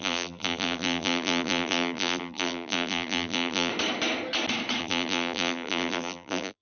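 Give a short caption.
Metal cleaver and spatula chopping shawarma chicken on a steel flat-top griddle.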